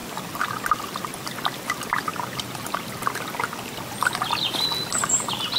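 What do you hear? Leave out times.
Small stream trickling and babbling over stones, faint, with many small splashy ticks.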